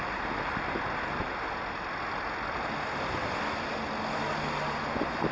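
Steady city street noise of road traffic, with wind on the microphone; a few louder gusts buffet the microphone near the end.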